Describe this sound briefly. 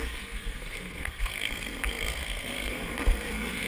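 Dirt bike engine revving up and down as it is ridden hard over a rough trail, with frequent thumps and rattles as the bike hits bumps.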